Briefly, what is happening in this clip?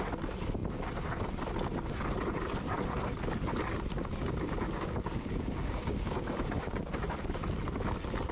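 Mountain bike descending a rough dirt singletrack, with wind buffeting the microphone over tyre noise and a steady stream of rattles and knocks from the bike.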